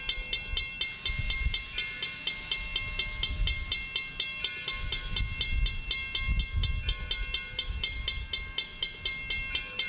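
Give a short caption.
Railroad grade-crossing bell ringing with fast, even strokes while a passenger train rolls over the track, its wheels making an uneven low rumble with knocks.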